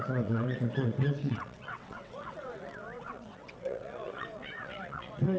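Dogs whining and yipping in short, rising and falling cries, with a man's voice calling out at the start and again near the end.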